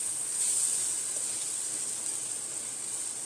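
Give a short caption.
Curry spice paste sizzling and hissing in hot oil in a pan just after a splash of water.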